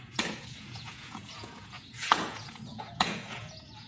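A long-handled digging tool struck into the base of an old brick-and-mud wall: four sharp, unevenly spaced blows, with scraping of earth and crumbling brick between them.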